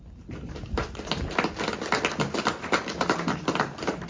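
A small group of people clapping, beginning about half a second in and going on as an even spatter of claps.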